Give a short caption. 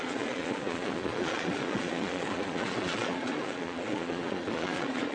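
Freight train of loaded oil tank cars led by CN diesel locomotives.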